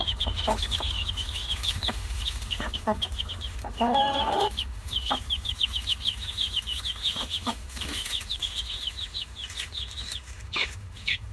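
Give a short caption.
Polish Tolbunt chicks peeping in rapid, high, near-continuous chirps, with their broody Salmon Faverolles mother hen giving short low clucks several times.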